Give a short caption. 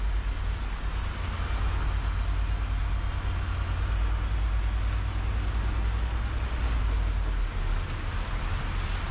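Car driving on a wet road.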